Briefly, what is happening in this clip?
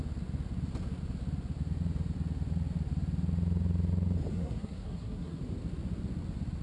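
Honda ST1100 Pan European's V4 engine running at low speed, heard from on the bike.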